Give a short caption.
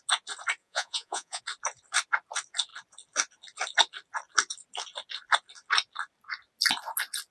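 Close-miked mouth sounds of chewing a fresh rice-paper shrimp spring roll.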